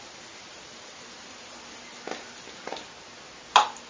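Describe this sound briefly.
Table tennis ball bounced again and again on a paddle faced with DHS Hurricane 3 Neo rubber, a bounce test of the rubber.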